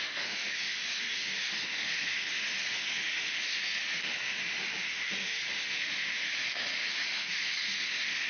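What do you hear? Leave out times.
Miniature line-following robots' tiny drive motors and gears whirring steadily as they run around the track, a continuous high hiss-like whir with a few faint ticks.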